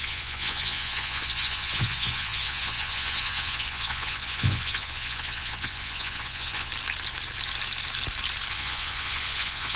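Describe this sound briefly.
Chicken pieces sizzling steadily in olive oil in a nonstick frying pan, with a few light knocks of metal tongs against the pan as the pieces are turned.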